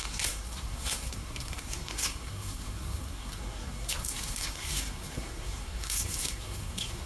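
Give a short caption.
Scattered sharp crackles and clicks of dry, charred banana-leaf packets of grilled fermented fish being picked through and pulled open by hand, with soft chewing, over a low steady hum.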